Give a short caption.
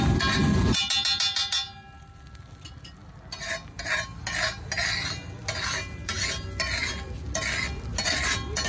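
Metal spatula stirring and scraping egg bhurji on a hot pan.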